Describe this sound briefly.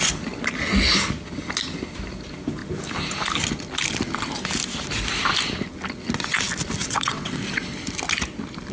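Close-up chewing and mouth sounds of a person eating a rice burger by the spoonful. Many small sharp clicks and wet smacks follow one another irregularly, with a few louder bursts.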